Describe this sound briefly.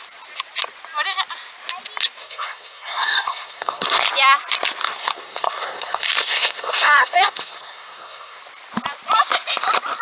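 Girls' high-pitched, wavering shrieks and squealing laughter, in several outbursts, with scattered sharp knocks and splashes in between.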